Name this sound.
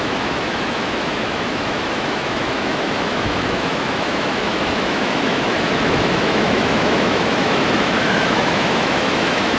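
stream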